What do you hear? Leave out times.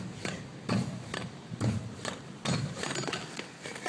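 Vurtego V3 compressed-air pogo stick bouncing on concrete.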